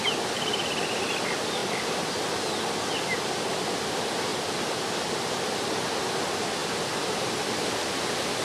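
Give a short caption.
Water pouring over a small concrete weir and rushing down a shallow stream in a steady rush, with a few faint short high chirps here and there.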